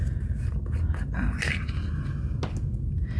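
A plastic embossing tray being handled and set down on a craft mat, with a light scraping rustle and a sharp click about one and a half seconds in, then a lighter click about a second later.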